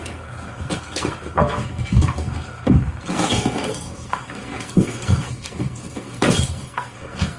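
Kittens pouncing and scrambling over carpet and the fabric cover of a cat play toy: scattered soft thumps, scuffs and rustles at an uneven pace.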